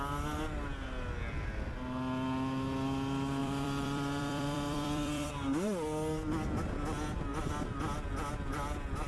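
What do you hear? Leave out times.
KTM 125 EXC two-stroke single-cylinder engine running hard as the motorcycle is ridden, holding steady high revs for long stretches.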